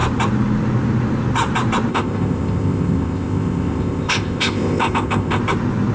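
Fox squirrel giving agitated alarm calls: four bursts of short, rapid barks, four to six barks each, the chatter of an upset squirrel.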